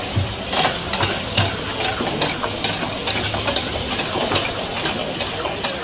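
Flat metal spatula clinking and scraping against a steel karahi wok as chicken karahi is stirred, several sharp clinks a second, over a steady cooking hiss.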